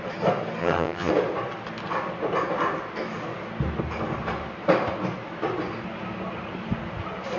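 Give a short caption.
Knife cutting and scraping the calyx off a round green eggplant (cà bát) on a wooden cutting board: a run of short, irregular scrapes and taps.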